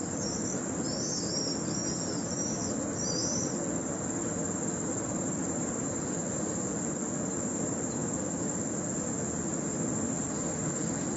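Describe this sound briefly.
Dense chorus of cicadas.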